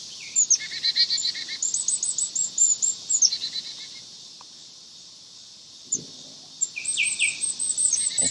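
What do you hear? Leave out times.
Outdoor birds calling and singing over a steady, high-pitched insect drone.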